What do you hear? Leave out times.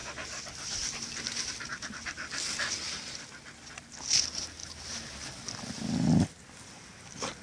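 Corgi panting in a fast, even rhythm.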